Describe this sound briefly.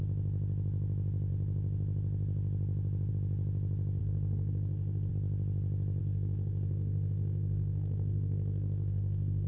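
Scion FR-S flat-four engine, fitted with a RevWorks unequal-length header and Invidia N1 exhaust, being started.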